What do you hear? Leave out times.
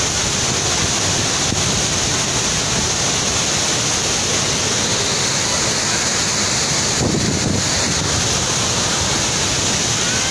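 Steady loud rush of a tall waterfall pouring into its plunge pool.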